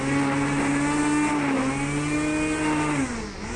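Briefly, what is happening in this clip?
Two-stroke brush cutter running at high revs, its pitch dipping briefly and recovering again and again as the line or blade cuts into grass and brush.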